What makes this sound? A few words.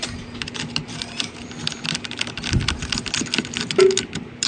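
ratchet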